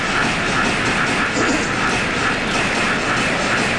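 Baseball stadium crowd: a steady din of many voices from a packed ballpark.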